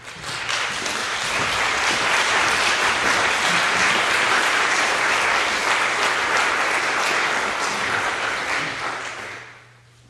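Audience applauding. The clapping builds within the first second, holds steady, then dies away near the end.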